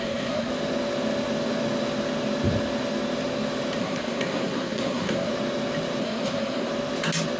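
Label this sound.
pneumatic fittings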